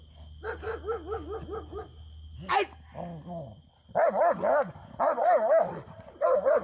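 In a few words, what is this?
dog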